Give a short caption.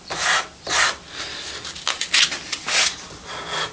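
Hand file scraping on the wooden neck-to-headstock transition of a guitar neck, cutting in flared edges.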